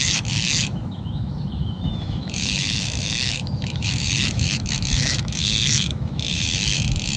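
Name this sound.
fishing reel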